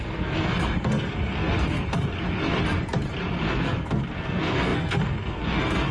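Semi-trailer landing-leg crank being wound by hand to lower the legs, its gearbox whirring and clicking in repeated turns about once a second. A steady low engine hum from the truck runs underneath.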